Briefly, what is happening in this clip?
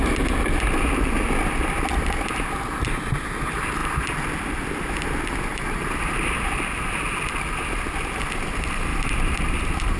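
Snowboard sliding down groomed snow: the board hisses and scrapes over the snow while wind buffets the helmet-camera microphone.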